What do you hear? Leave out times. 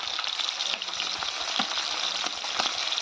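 Chunks of food frying in hot oil in a wok: a steady sizzle with scattered pops and crackles.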